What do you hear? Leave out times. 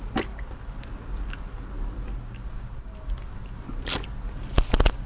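Close-miked biting and chewing of sea snail meat, with many short wet mouth clicks and smacks.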